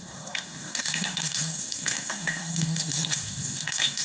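Tempering: cumin seeds, nigella seeds and curry leaves sizzling and crackling in hot oil, with rapid sharp pops and spits starting about half a second in.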